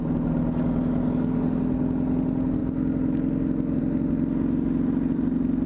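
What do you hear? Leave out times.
Motorcycle engine with an aftermarket exhaust running steadily at cruising speed, heard from the rider's seat.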